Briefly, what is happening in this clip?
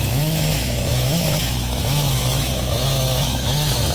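Kubota BX23S tractor-backhoe's diesel engine idling steadily.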